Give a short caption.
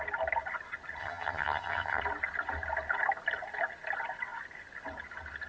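Choppy lake water lapping and splashing against the side of a wooden rowboat under way.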